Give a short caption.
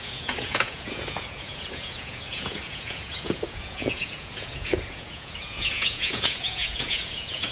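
Birds chirping over rustling of a plastic mesh garden net, with scattered sharp clicks and knocks.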